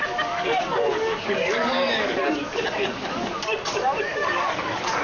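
Several people talking over one another: indistinct, overlapping conversation.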